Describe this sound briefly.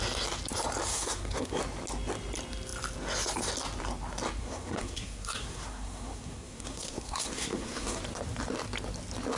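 Close-miked biting and chewing of a crispy breaded, fried skewer, with many sharp crunches coming in irregular clusters.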